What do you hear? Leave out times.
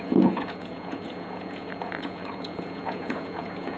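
Flat-coated retriever eating crumbly dog-food cake from a glass plate: chewing and licking, with irregular clicks and knocks against the plate.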